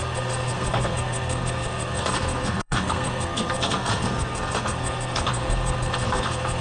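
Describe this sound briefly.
Room tone: a low steady hiss with a faint electrical hum, broken by a few faint scattered clicks.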